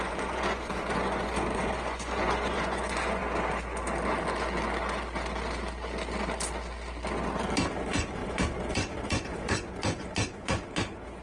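Gas torch flame hissing steadily on a Mauser bolt handle clamped in a vise. From about seven and a half seconds in comes a regular run of sharp hammer strikes on metal, a little over two a second, as the heated handle is worked into its reverse sweep.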